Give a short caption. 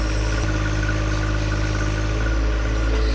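John Deere 1025R compact tractor's three-cylinder diesel engine running steadily while its backhoe digs a trench and lifts a bucket of dirt.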